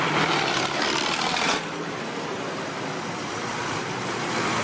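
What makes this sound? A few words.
tractor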